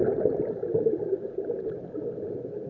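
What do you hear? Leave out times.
Scuba regulator exhaust bubbles, heard underwater.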